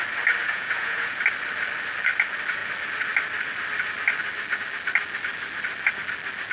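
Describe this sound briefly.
Recorded Class 31 diesel engine sound from a Zimo sound decoder, played through a tiny speaker inside a stationary N gauge model.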